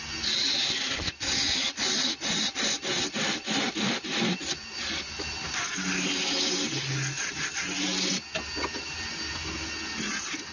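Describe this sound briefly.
Wood lathe turning a wooden pot blank.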